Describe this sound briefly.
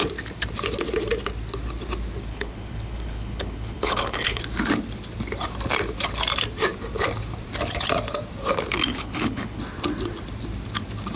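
Clear green slime squeezed and pulled out of a soft plastic bottle: irregular sticky crackles, clicks and squelches from the slime and the squeezed bottle.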